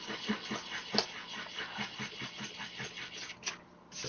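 Soft pastel stick rubbed back and forth on paper, a quick run of faint scratchy strokes, several a second, with a brief hiss near the end.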